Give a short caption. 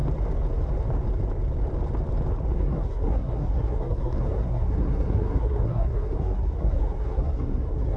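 Wind rushing over a bike-mounted GoPro's microphone as a fixed-gear track bike rides at speed, mixed with the rolling noise of the tyres on the wooden velodrome boards. The sound is steady and deep, with no letup.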